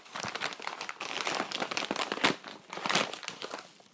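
Yellow padded paper envelope being handled and pulled open: irregular crinkling and rustling of the paper, with a few louder crackles, quieter near the end.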